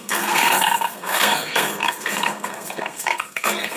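Dusky lorikeet handling and tossing small plastic toys on top of its metal wire cage: a run of small clicks and clatters.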